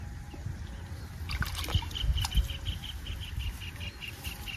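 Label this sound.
bird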